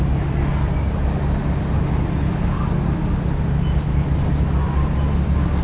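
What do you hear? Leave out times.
A boat's engine running with a steady low drone, over a wash of water and wind noise.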